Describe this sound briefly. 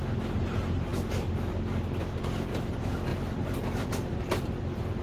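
Scraping and scattered clicks of a car windshield being worked loose from its frame by hand, over a steady low hum.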